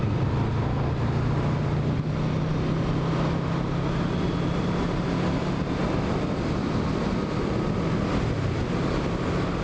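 1986 Yamaha V-Max's 1200 cc V4 engine running at a steady cruising speed on the road, with wind rushing over the microphone.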